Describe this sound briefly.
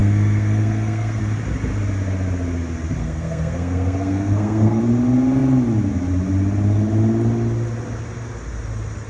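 2013 Nissan GT-R's twin-turbo 3.8-litre V6, fitted with AAM Competition intakes and a non-resonated, cat-less midpipe, idling steadily.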